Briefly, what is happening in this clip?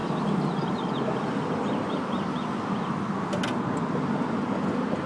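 Lawn-Boy self-propelled mower's two-stroke engine running steadily.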